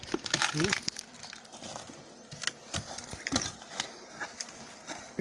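An axe blow into a tree trunk right at the start, followed by scattered small cracks and crackles of splintered wood being broken and handled.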